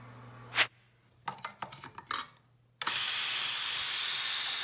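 Bathroom sink faucet running, a stream of tap water pouring into the basin as a loud, steady hiss that starts abruptly about three seconds in. Before it, a sharp knock and a few light clicks.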